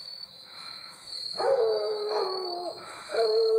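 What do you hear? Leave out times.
Bear hounds baying in the distance.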